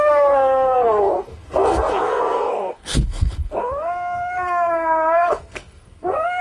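Grey kitten giving about four long drawn-out yowls while clutching a plush toy that a hand keeps reaching for. The first yowl falls in pitch, the second is rougher, and the last two hold steady. There is a short sharp click between the second and third.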